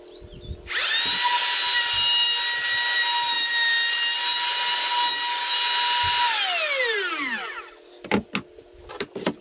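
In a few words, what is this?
router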